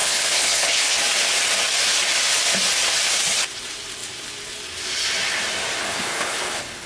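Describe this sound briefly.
Glass noodles and bean sprouts sizzling loudly in hot oil in a wok as they are stir-fried with a wooden spatula.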